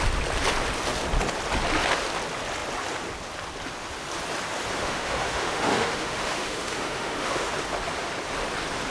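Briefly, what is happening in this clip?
Sea surf washing against a rocky shore, rising and falling in surges.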